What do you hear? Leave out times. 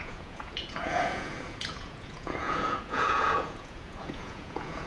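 Close-miked eating of creamy penne with béchamel and peas.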